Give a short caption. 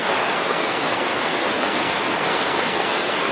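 Fast-flowing river rushing steadily, an even wash of noise that does not change.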